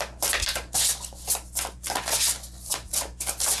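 An oracle card deck being shuffled by hand, a run of irregular shuffling strokes about four a second.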